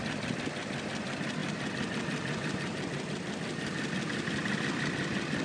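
1959 Ford Thunderbird's V8 engine idling steadily and smoothly, shortly after a cold start. A faint high steady whine joins in about two seconds in.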